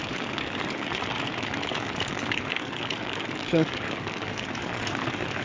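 Steady rain falling, an even hiss of many small drop ticks.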